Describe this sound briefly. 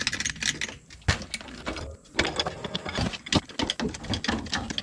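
Hydraulic bottle jack being worked with its steel pump handle under a crawler dozer: a run of rapid metallic clicks and rattles, with a few short pauses.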